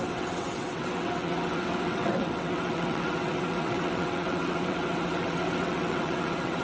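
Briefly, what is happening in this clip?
5-gallon bottle rinsing, filling and capping machine running.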